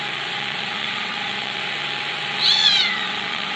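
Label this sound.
cat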